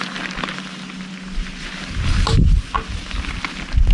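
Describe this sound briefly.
Tent being pitched: rustling and handling of fabric and poles.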